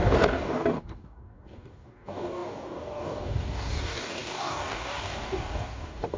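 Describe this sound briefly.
Plastic snow shovel blade scraping along asphalt as it pushes snow, in three strokes.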